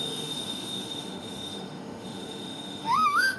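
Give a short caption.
Indian ringneck parrot whistling.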